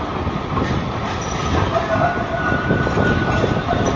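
Melbourne B2-class articulated tram running on its street rails as it pulls away, mixed with city street noise; a thin high whistling tone sounds for about two seconds in the middle.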